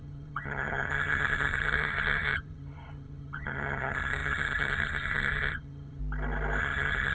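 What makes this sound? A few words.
barn owl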